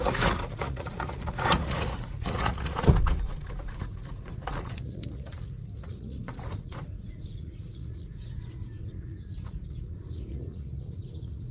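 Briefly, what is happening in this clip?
Handling noise and rustling of dry twigs and grass close to the microphone.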